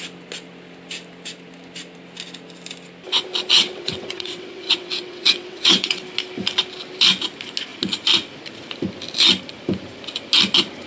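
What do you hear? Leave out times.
Irregular light clicks and knocks with rubbing, as of small objects being handled.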